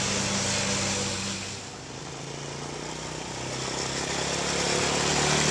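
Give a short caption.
Small quad bike engines running and revving on a dirt track, rising and falling in pitch.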